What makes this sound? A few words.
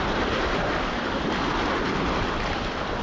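sea waves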